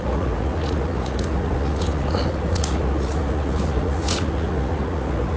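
An orange being peeled by hand: faint, scattered crackles and small tearing sounds as the peel is pulled away from the fruit, over a steady low hum.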